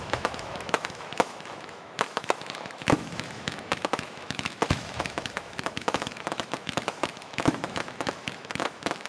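Aerial fireworks bursting: a rapid, irregular string of bangs and crackles, many overlapping, with a few louder reports standing out.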